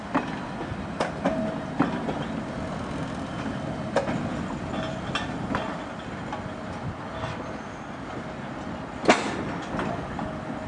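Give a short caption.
Diesel locomotives, including a TEM2 shunter, running with a steady low engine rumble, with irregular clicks and knocks from the wheels and couplings and a few sharper knocks along the way.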